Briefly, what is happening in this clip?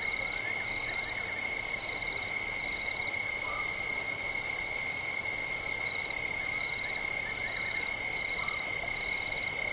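Night chorus of frogs and insects at the water's edge.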